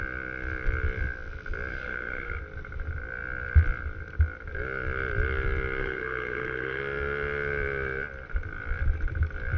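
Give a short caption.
Small dirt bike engine running along a dirt motocross track, its pitch rising and falling over and over as the throttle is opened and eased off.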